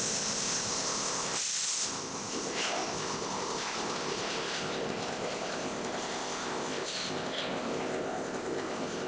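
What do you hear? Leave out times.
R-32 subway train with Westinghouse traction motors pulling out of the station and running past, a steady loud rumble of wheels on rail.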